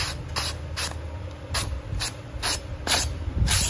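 A kitchen knife with a dimpled blade slicing down through a hand-held sheet of paper. It makes a run of short, crisp rasps, about two or three a second, as the edge cuts cleanly through the paper in a sharpness test.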